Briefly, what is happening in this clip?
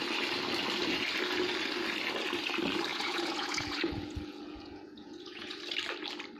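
Water from a Kiyosaki PSP2400 submersible pump's outlet hose splashing hard into a half-full bucket, over a steady hum.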